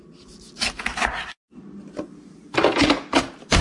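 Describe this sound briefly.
Plastic push-down vegetable chopper being slammed shut again and again, its lid forcing chunks of onion and tomato through the grid blades with sharp thunks in separate clusters.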